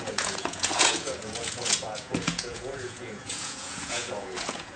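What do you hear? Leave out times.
Cardboard trading-card box being torn open along its perforated strip and its foil card packs handled, crinkling: scattered rips and rustles.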